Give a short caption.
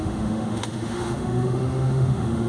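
Plastic buttons on a Pioneer DEH-1280MP car stereo's front panel clicking as they are pressed, a dozen or so scattered presses.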